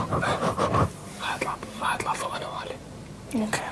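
Hushed, whispered speech from people sitting close together in a small room, in a few short stretches with brief pauses between.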